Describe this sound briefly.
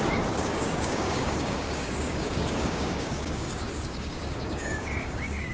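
Nature ambience.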